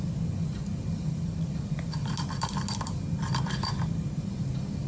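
Metal temperature probe stirring salted ice in a glass beaker: a run of gritty scrapes and light clinks against the glass from about two seconds in, over a low steady hum.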